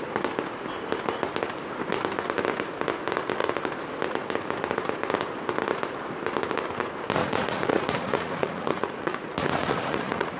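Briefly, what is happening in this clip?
Fireworks display.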